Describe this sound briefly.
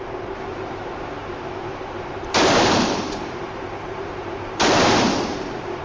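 Semi-automatic pistol firing single shots at an indoor range, each report ringing briefly in the enclosed lane. There are ten shots.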